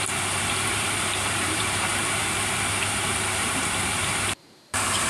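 Spinach pakoras deep-frying in hot oil in a brass kadhai: a steady sizzle and fine bubbling over a low hum, cutting out for a moment near the end.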